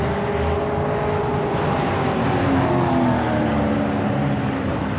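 Race car engine running hard on the circuit, getting louder to a peak about three seconds in and then easing away, its note falling as it passes.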